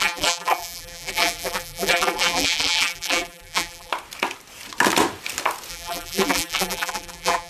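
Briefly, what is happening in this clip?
A dog chewing on a clear plastic tennis ball can, the thin plastic crinkling and crackling under its teeth in quick, irregular clicks.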